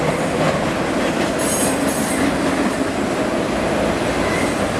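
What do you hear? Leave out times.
Freight train rolling past, its cars' wheels running on the rails.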